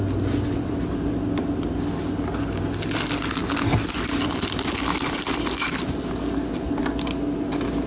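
Crinkling of a thin clear plastic pack of trading-card sleeves being handled and opened, most intense from about three to six seconds in, with a few more crackles after. A faint steady hum sits beneath.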